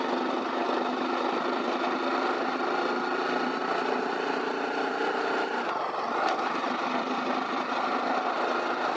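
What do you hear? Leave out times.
BMW G310R's 313 cc single-cylinder engine and exhaust running under way at low to moderate road speed. The engine note rises and falls several times with throttle changes.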